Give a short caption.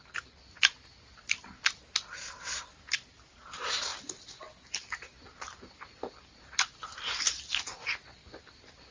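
Close-up eating sounds: pork and rice being bitten and chewed.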